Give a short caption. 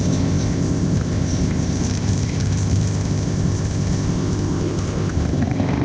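A procession of motorcycles riding past one after another, their engines running in an unbroken, loud stream.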